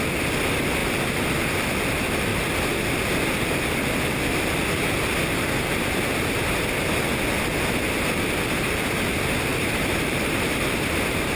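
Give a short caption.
Helicopter in flight: a steady, unchanging rush of engine, rotor and wind noise.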